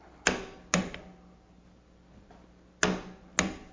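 Torque wrench on an AR castle nut wrench clicking as it reaches its set torque, signalling the castle nut is torqued down. Two pairs of sharp metallic clicks, each pair about half a second apart, the second pair coming a couple of seconds after the first.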